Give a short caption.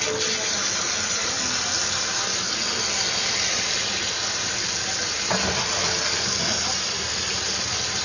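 Kitchen tap running in a steady stream onto fish in a plastic basket in a stainless steel sink, water splashing as the fish are rinsed.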